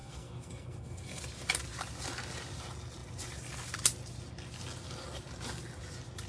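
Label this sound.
rustling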